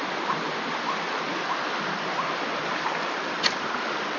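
Shallow river flowing steadily, a soft even rush of water, with a single sharp click a little after the middle.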